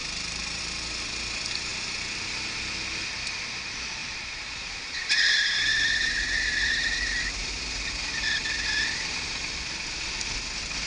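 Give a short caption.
Go-kart engine running at racing speed, heard from a camera mounted on the kart, under a steady hiss.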